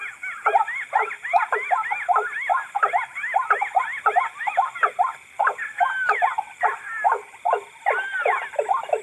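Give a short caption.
Looped lure recording of rail calls mixed together: white-breasted waterhen, watercock and tikusan crake.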